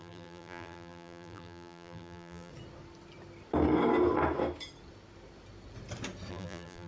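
A milky drink poured into a ceramic mug, with crockery clinking. The pour is loud for about a second near the middle, followed by a few faint clinks as the mug and plate are set on the table.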